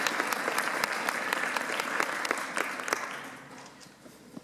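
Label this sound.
audience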